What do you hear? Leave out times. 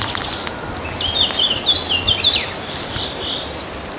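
Small birds chirping and twittering in short scattered bursts over a faint background hiss of open-air ambience.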